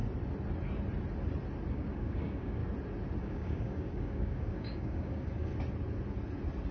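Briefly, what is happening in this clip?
A Tatra tram running, heard from inside the passenger saloon: a steady low rumble with a few sharp clicks now and then.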